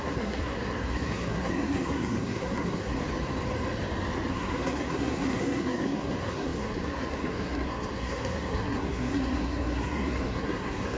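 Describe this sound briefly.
Freight train cars rolling past: a steady rumble of steel wheels on the rails, with faint steady high ringing tones over it.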